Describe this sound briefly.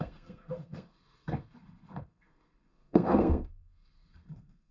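Kitchen handling sounds as dried seasonings are shaken from their containers over raw beef in a pot: scattered clicks, knocks and rubbing.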